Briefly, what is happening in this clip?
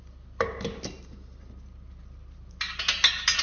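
Pneumatic straight die grinder with a round grinding burr, running at full speed and grinding into the head of a stainless steel M6 countersunk bolt.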